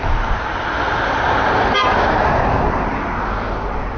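A vehicle going past, its noise swelling and then fading, with one very short horn toot about halfway through.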